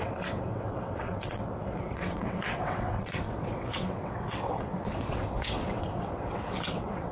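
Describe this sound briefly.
Close-miked chewing and wet mouth sounds.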